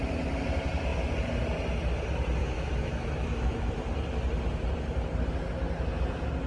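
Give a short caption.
Steady low diesel rumble of a slowly approaching Canadian National freight locomotive.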